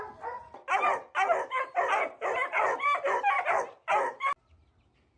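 Young Treeing Walker Coonhounds barking and baying in a fast string of loud calls, about four a second, that cuts off suddenly near the end.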